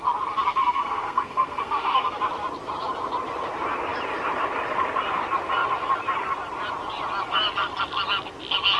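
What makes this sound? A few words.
goose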